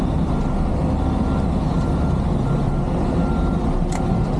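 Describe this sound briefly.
Semi truck's diesel engine running, heard inside the cab, while its reversing alarm beeps steadily.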